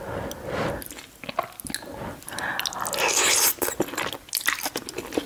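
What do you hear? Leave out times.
Close-miked chewing of chili cheese fries loaded with chili, beans and melted cheese: irregular mouth clicks and smacks as forkfuls are bitten and chewed.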